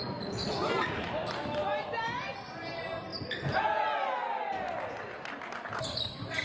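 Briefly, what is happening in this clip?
Live basketball game sound in a gymnasium: a ball dribbling and bouncing on the hardwood court among scattered players' voices and shouts, all echoing in the large hall.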